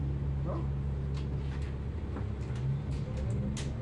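Cabin noise inside a New Routemaster hybrid double-decker bus: a steady low hum from the running drivetrain. A few sharp clicks sound from the interior, the strongest near the end.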